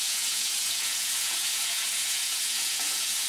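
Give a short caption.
Marinated tuna pieces shallow-frying in hot oil in a pan, a steady sizzle, with a metal spatula clicking and scraping against the pan a few times as the pieces are turned.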